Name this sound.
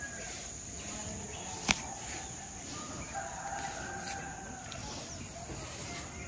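rooster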